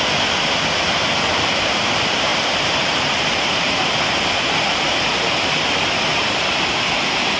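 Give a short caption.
Small waterfall spilling over a stone ledge into a mountain stream: a steady rush of falling water.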